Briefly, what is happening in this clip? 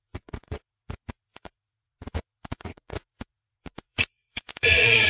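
Irregular sharp clicks and scraping knocks right at the robot's camera.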